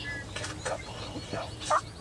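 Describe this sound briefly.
Two runs of turkey yelps.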